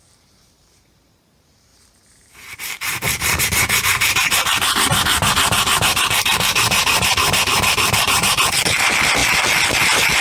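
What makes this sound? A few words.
cloth rubbing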